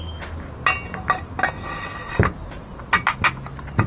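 Steel bench vise parts clinking and knocking as the sliding jaw is handled and pushed in: a series of sharp metallic clinks, one of them ringing on briefly about two seconds in.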